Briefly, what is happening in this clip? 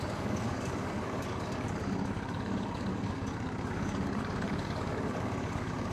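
A farm tractor's engine running steadily, with an even drone throughout.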